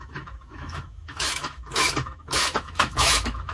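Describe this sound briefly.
Hand ratchet on an extension bar tightening a bolt.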